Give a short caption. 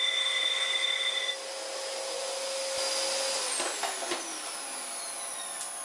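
Vintage Karger lathe running under a variable-frequency drive while a brazed carbide tool bit cuts a cast iron faceplate, with a steady multi-tone whine.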